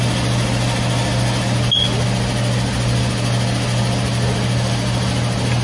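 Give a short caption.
Steady low room hum.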